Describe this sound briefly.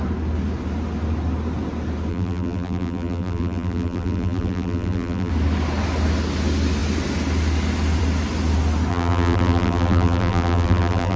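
Automatic car wash tunnel heard from inside the car: a steady low hum of the machinery.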